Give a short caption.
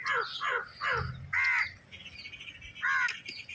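Birds calling outdoors: short calls come in quick clusters of two to four, repeating through the stretch.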